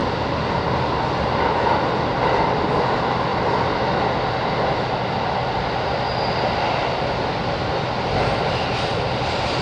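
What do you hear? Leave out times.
JR East 205 series 0 electric multiple unit running, heard from aboard the train: a steady rumble of wheels on rail and motor noise.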